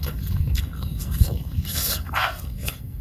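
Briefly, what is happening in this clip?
An animal chewing and biting, with many short sharp clicks over a steady low rumble.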